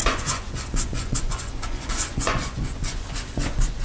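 Marker pen writing letters on a board: a faint run of short scratchy strokes, one after another.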